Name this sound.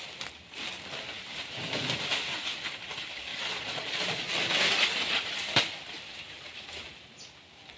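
leaves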